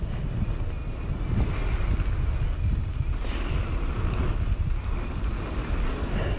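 Heavy wind rush and buffeting on the microphone of a mountain bike's point-of-view camera riding fast down a dirt and gravel trail, with tyre noise on the loose surface underneath. A couple of brief rattles of the bike come through, one about three and a half seconds in.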